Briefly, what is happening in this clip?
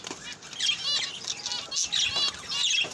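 A flock of zebra finches calling, a dense, constant chatter of short high chirps and calls, some louder than others.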